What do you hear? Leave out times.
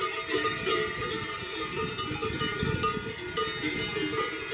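Cowbells on grazing cattle ringing continuously, many bells clanging at once and overlapping.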